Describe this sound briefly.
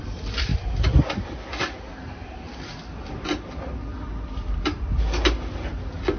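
Irregular light knocks, taps and rustles from handling a plant pot and a peat-and-perlite potting mix while repotting a Venus flytrap, with a low handling rumble underneath.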